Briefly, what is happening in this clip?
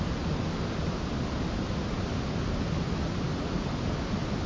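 Single-engine piston aircraft idling on the ground, its propeller turning slowly: a steady, even, low running noise with no change in speed.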